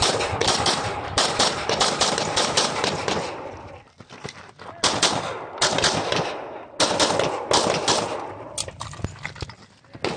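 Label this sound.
pistol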